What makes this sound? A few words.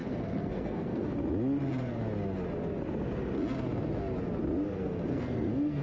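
motorcycle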